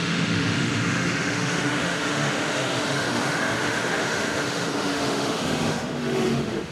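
Formula Offroad buggy engine held at full throttle, a loud steady high-revving note, with the hiss of spray as the buggy skims across the water. The engine note dips briefly near the end.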